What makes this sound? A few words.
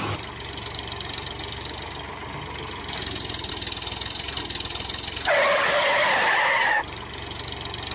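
tractor engine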